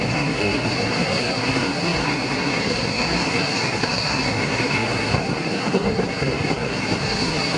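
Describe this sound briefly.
Steady airfield flight-line machinery noise: a constant whine of a few high tones over a broad rumble.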